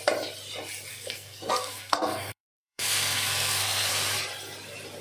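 Metal spatula scraping and stirring onion-tomato masala sizzling in a metal kadai. After a brief cut to silence, water is poured into the hot pan and hisses loudly for about a second and a half, then dies down to a quiet simmer.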